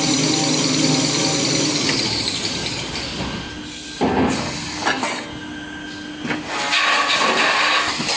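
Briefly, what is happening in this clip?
Toilet paper and kitchen towel rewinding machine running.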